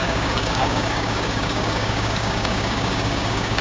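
Steady low hum of a Ford Edge SUV running while it reverses slowly into a parallel-parking spot under active park assist.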